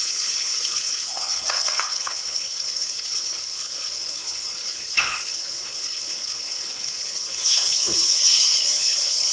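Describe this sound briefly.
Ginger-garlic paste and onions frying in hot oil in an aluminium pot, a steady sizzle.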